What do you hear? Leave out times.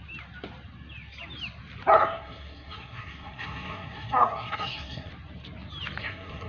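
Flock of hybrid chickens calling: many short, high, falling peeps throughout.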